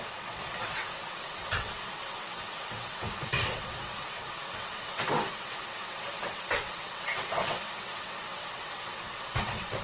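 Minced meat sizzling faintly in a frying pan, with scattered sharp clicks and knocks of kitchen things being handled every second or two, the loudest about three and a half seconds in.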